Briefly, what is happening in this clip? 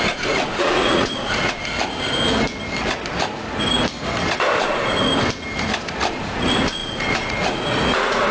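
Tea bag packing machine running, a fast, steady clatter of clicks and knocks from its moving mechanism.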